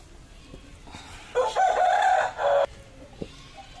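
A rooster crowing once, a single call of a bit over a second starting about one and a half seconds in, rising briefly and then held.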